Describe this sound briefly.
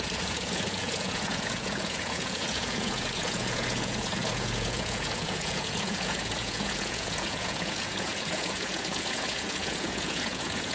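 Stone fountain's jet of water splashing steadily into its basin.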